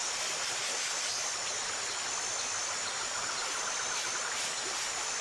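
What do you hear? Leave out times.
Steady rush of river water, with a high, steady insect buzz over it and short trilling calls now and then.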